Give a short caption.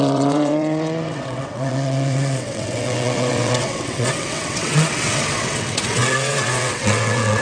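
Rally car engines revving hard on a gravel special stage, rising and falling in pitch through gear changes and lifts.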